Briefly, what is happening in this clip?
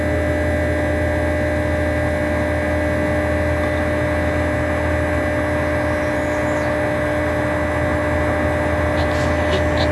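Steady electrical hum.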